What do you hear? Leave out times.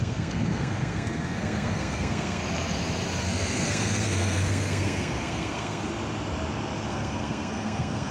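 Road traffic noise at a level crossing.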